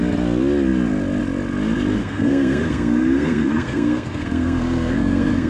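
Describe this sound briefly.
Dirt bike engine revving up and down in short bursts on a slow, technical rock climb.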